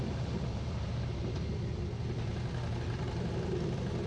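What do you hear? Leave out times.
Harley-Davidson motorcycle's V-twin engine idling steadily as the bike creeps along at walking pace and comes to a stop.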